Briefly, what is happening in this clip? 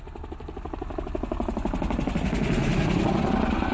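Helicopter flyby.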